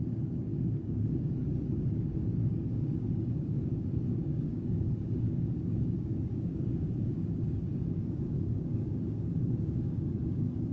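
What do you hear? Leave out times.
Steady low rumble of a jet airliner's cabin in flight, the drone of its turbofan engines and airflow heard from inside.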